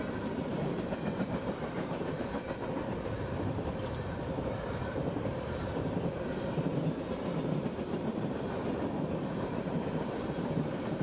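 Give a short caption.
Freight train cars rolling past on the track.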